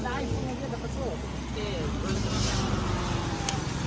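Low, steady rumble of road traffic under scattered men's voices talking, the rumble swelling in the middle.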